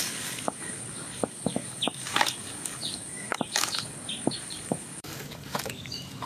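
Hands digging loose, dry soil away from an elephant foot yam tuber: irregular crumbling and scraping of earth with scattered small clicks.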